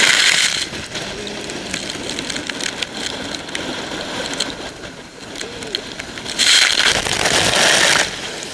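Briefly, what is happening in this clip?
Storm waves breaking over a pier, with surf and wind washing steadily.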